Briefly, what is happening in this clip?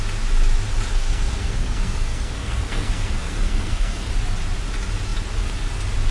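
Chicken and vegetables sizzling in hot oil in a nonstick wok over a lowered flame: a steady frying hiss with a few light clicks, over a low steady hum.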